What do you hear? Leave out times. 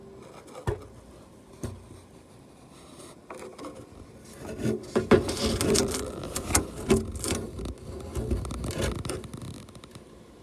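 Inspection camera and its cable scraping and knocking against the aluminium structure inside a Cessna wing.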